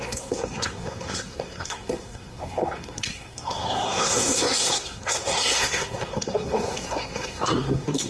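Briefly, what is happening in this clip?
Close-miked eating sounds.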